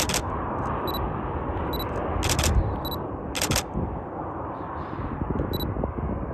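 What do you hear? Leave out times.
Camera shutters firing, singly and in quick bursts of several frames, over the continuous rumble of a twin-engine jet landing at a distance.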